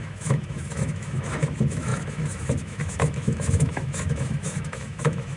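Plastic cap used as a key, scraping and clicking faintly as it is turned by hand on the heating-side valve of a boiler's integral filling loop, closing the valve after topping up the pressure.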